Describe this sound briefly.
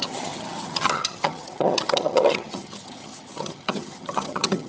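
Ratchet and socket turning bolts on a power steering pump: irregular metal clicks and clinks, with gloved hands rubbing and handling the pump.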